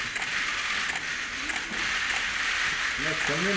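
Murmur of many voices from the press pack at a photo call, with a handful of camera shutter clicks scattered through it; one man's voice starts calling out near the end.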